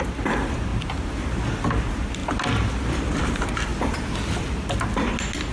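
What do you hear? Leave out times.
A few light, scattered clicks and taps of hands handling pink wax record blocks and small instruments on a bench, with a low steady hum underneath.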